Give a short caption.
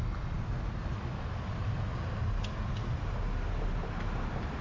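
Riding an electric scooter along a busy road: a steady low rumble of the ride, with car traffic passing alongside and swelling louder a couple of times.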